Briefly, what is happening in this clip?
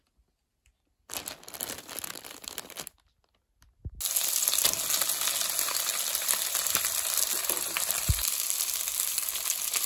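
Fried rice sizzling in a hot pan.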